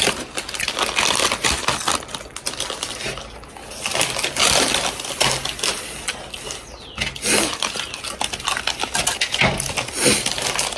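Irregular crinkling and rustling with small clicks, from hands handling food and things on a table.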